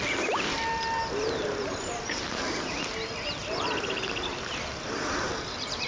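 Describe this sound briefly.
Mountain bike rolling down a loose, stony dirt track.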